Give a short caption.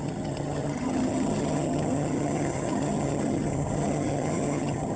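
Dirt bike engine pulling hard up a steep dirt trail, revving up and down over and over as the throttle comes on and off.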